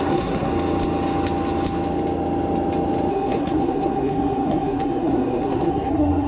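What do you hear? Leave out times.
Angle grinder grinding a steel plate joint.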